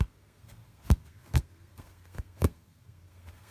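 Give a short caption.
Irregular sharp knocks, about nine in all, with soft rustling of knit fabric close to the microphone as a kitten grabs and bites at the fabric.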